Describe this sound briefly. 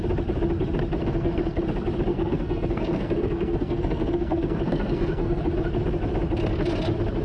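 15-inch gauge steam train running along the line behind its locomotive: a steady, unbroken running noise of the train on the track.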